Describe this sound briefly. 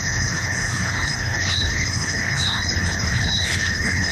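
Crickets chirping: a steady high-pitched trill.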